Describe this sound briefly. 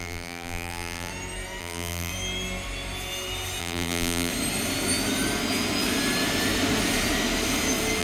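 BK 117 helicopter's turbine engine starting up.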